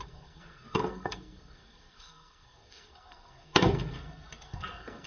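A few dull thumps at irregular intervals, each dying away quickly, the heaviest about four seconds in.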